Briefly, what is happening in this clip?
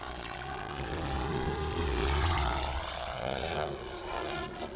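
Electric XLpower Specter V2 700-size RC helicopter in aerobatic flight: its rotor blades and electric motor give a whirring whine that rises and falls in pitch over and over as the blades load and unload, with many short, sharp swishes of blade noise.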